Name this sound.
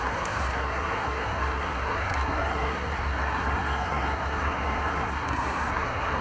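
fish splash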